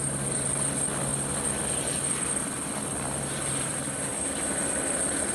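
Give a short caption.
Light helicopter hovering low and hover-taxiing away across a helipad: steady rotor noise with a constant high turbine whine.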